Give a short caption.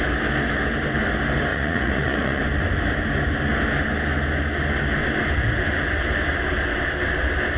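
Heavily amplified recording noise: a steady hiss with a low rumble underneath, unchanging throughout, with no distinct clicks or voices standing out.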